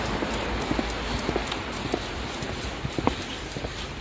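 Footsteps of a person and a leashed dog on wet pavement: a quick, uneven tapping, a few steps a second.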